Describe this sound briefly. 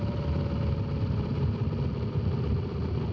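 Electric RC helicopter (Align T-Rex 500) winding down with the motor off: the rotor and drivetrain whine falls steadily in pitch.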